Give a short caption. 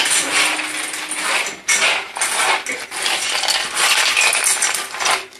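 Dry dog kibble rattling and scraping in a stainless steel bowl as it is stirred by hand, in irregular on-and-off bursts.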